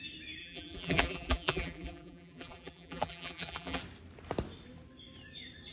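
Cat scrabbling inside a fabric play tunnel: the tunnel fabric rustles irregularly, with a few sharp knocks as she pounces at a wand toy's string.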